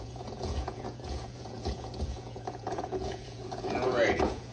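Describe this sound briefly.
Fresh cranberries being tossed by hand in flour in a mixing bowl.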